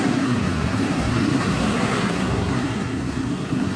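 Several large Claas tractors' diesel engines running together, a steady mechanical hum with a broad rushing noise over it.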